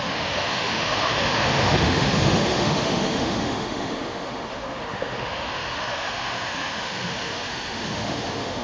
Spiagga di Zoagli
high tide driving waves onto the beach taking the black pebbles back to the sea.
LIG, Italia, European Union